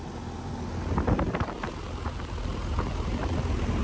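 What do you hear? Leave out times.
Trane XE1200 air conditioner outdoor unit running after startup: a steady compressor hum under the rushing noise of the condenser fan. There are a few louder surges.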